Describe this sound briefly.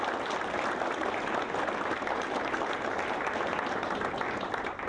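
Audience applauding: a few scattered claps.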